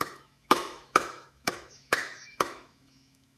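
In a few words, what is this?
hand claps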